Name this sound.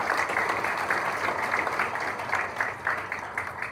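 applause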